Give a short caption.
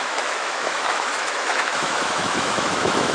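Shallow mountain stream running over stones in a riffle: a steady, even rush of water, with a few faint clicks.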